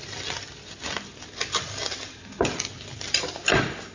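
Plastic cling wrap rustling and crinkling as it is peeled off a bowl of raw chicken, then two sharp knocks near the end, the second louder, as the ceramic bowl is set down on a wooden cutting board.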